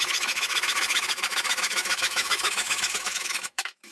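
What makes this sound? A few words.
woodworking tools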